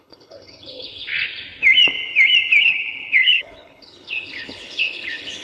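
Birds singing in trees: one bird repeats a short rising whistled note about twice a second for a couple of seconds, then, after a brief pause, a busier spread of high chirps follows.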